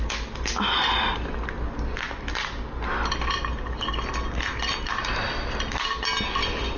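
Raw lobster's shell being pulled apart by hand: a run of sharp cracks and crackles as the shell and legs break, with a longer crackling tear about half a second in, and clinks of shell against a ceramic plate. A low steady hum lies underneath.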